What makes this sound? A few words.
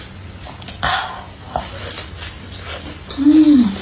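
eating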